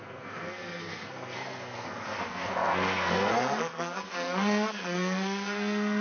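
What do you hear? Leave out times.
Two rally cars pass on a loose gravel stage, one after the other, their engines revving hard with rising and falling pitch through the gear changes. Between and behind the engines comes the noise of tyres on loose gravel.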